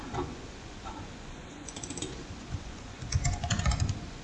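Typing on a computer keyboard: a few scattered key clicks, then a quick run of keystrokes about three and a half seconds in.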